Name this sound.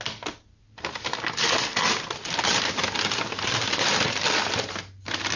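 paper bag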